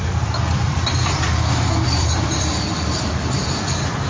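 Steady low background rumble with a sharp click about a second in and a few lighter ticks, as a piston is worked by hand into a freshly fitted cylinder liner of an open diesel engine block.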